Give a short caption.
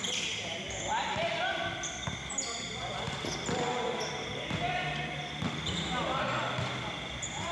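Basketball bouncing on a hard outdoor court during a pickup game, with sneakers squeaking on the surface and players shouting to each other.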